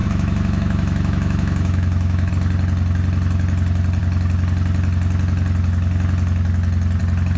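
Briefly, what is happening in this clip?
Honda V65 Sabre's 1100cc V4 engine running on its first startup after a rebuild, idling roughly because it is not firing on all cylinders.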